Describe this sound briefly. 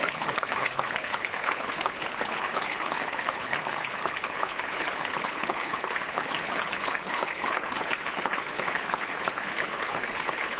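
Large theatre audience applauding steadily, a dense patter of many hands clapping that carries on without a break.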